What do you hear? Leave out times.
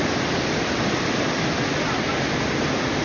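Steady rush of a fast mountain stream in spate, white water pouring over and around boulders, with faint voices in the background.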